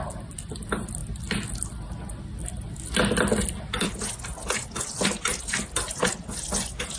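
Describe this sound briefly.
Wooden chopsticks stirring and tossing sauce-coated instant noodles in a stainless steel bowl.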